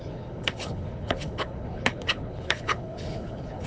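Kitchen knife chopping tomato on a plastic cutting board: about ten sharp, irregular taps as the blade strikes the board.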